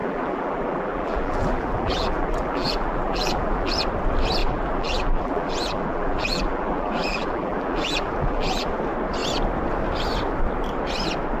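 Steady rush of a flowing river, with a small bird chirping over it about two times a second, starting about one and a half seconds in.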